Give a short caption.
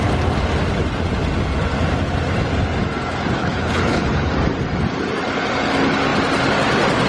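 A procession of farm tractors, modern and vintage, driving slowly past one after another, their engines running steadily.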